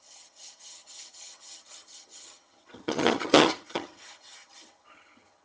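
Microfiber cloth wiping a shotgun's metal receiver in quick back-and-forth strokes, about four or five a second, with a louder, heavier stretch of rubbing and handling about three seconds in.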